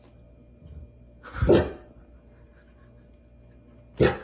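Saint Bernard giving one loud, deep bark about two seconds in, then a short sharp sound near the end.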